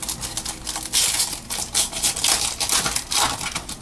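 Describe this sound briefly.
Plastic-foil trading card pack wrapper crinkling and being torn open.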